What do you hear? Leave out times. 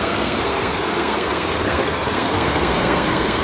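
Creek water rushing steadily down a sandstone slide chute and over a small cascade.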